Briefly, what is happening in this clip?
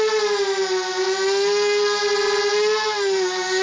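Racing quadcopter's four ZMR1804 2400Kv brushless motors spinning 5x3 carbon props, a steady whine heard from the onboard camera. The pitch rises and falls several times as the throttle changes.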